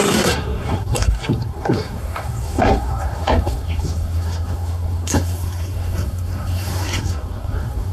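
A loud knock about a third of half a second in, then scattered light clicks and handling sounds as the oil dipstick of a Porsche 996 flat-six is pulled and wiped with a rag, over a low steady hum.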